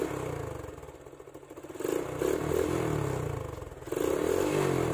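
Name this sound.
motorcycle engine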